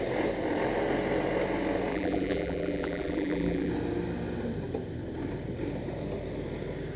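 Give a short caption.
John Deere 310D backhoe's diesel engine running as the machine drives across a dirt lot, its pitch stepping up and down and the sound fading as it moves off. A few brief sharp clicks are heard over it.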